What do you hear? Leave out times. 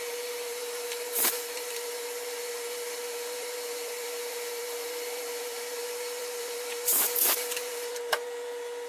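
A few clicks.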